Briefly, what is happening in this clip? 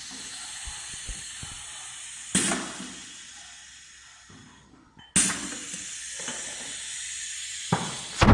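Single-head pneumatic piston paste filler cycling as it doses peanut butter into jars.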